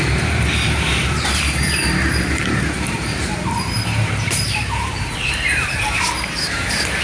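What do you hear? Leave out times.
Birds chirping, with short whistled calls scattered through, over a low steady rumble.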